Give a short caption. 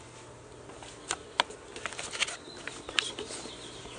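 Handheld camera being moved and turned around: scattered light clicks and knocks over a steady low hum.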